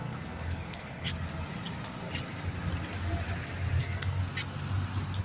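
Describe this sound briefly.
Low steady rumble of road vehicle noise.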